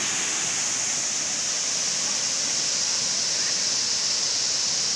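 Waterfall's steady rush of falling water. It cuts out for a moment just after the start, then resumes slightly louder.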